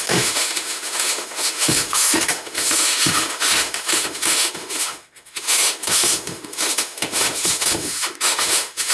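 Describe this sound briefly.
Hand work on foam and balsa model-aircraft parts.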